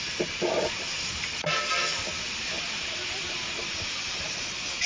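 Steady hiss of steam from a Victorian-style steam launch, with a sudden short sound about one and a half seconds in. Near the end, a steam whistle starts to blow loudly, sounding several tones at once.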